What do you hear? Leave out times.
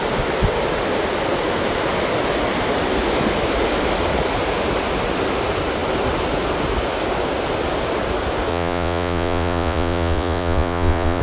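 Steady rushing of fast-flowing alpine water, with a low wind rumble on the microphone.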